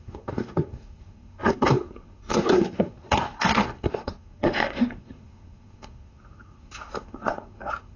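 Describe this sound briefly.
Plastic slime jars and a clear plastic tub being handled and set down on a wooden tabletop.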